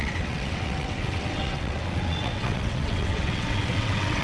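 Steady rumble of road traffic and street noise.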